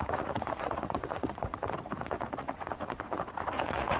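Horses galloping: a rapid, irregular clatter of hooves on hard ground.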